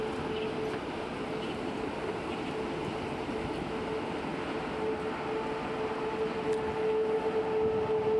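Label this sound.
wind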